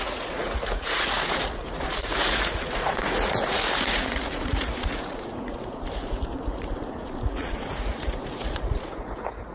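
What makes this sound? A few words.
footsteps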